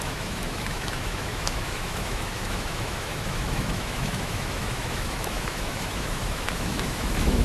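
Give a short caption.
Steady rain with low rolling thunder rumbles.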